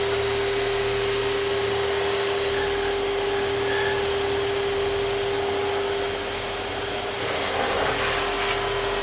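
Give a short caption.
A sander thicknesser's sanding drum and a vacuum dust extractor run together while an ash bow laminate on a sledge is fed slowly through to sand its taper. This gives a loud, steady whirring hum.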